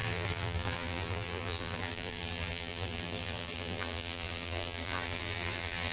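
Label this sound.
stream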